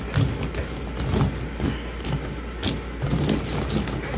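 Irregular light clicks and knocks as silicone-tipped kitchen tongs move wet chestnuts around on a plate of hot water.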